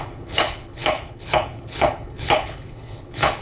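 Chef's knife thinly slicing a half head of cabbage on a cutting board: a steady run of cuts about two a second, with a brief pause a little after two and a half seconds in.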